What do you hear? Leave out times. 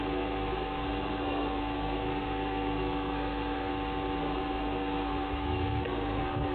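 Steady electrical hum made of several steady tones, with a faint hiss and a couple of faint clicks.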